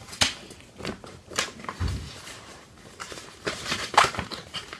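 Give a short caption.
Scattered rustling and handling noises of a fleece blanket being shifted while someone rummages.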